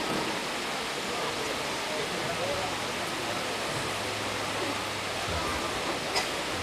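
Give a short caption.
Steady hiss of room noise through the live-stream microphone.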